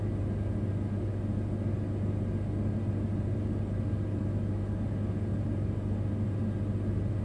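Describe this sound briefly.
Freight train locomotive running, heard from inside the driver's cab: a steady rumble with a constant low hum and a few faint steady tones above it, with no change in speed or load.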